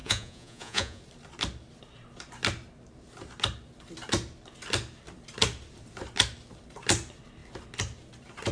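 Unparalleled football trading cards being flipped through one at a time, each card slid off the stack with a short crisp click, in a steady rhythm of about one every two-thirds of a second.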